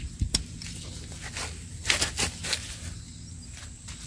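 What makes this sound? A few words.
rustling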